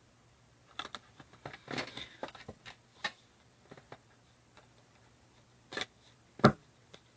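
Tarot cards being shuffled and handled: faint scattered flicks and light clicks of card stock, with one louder tap shortly before the end.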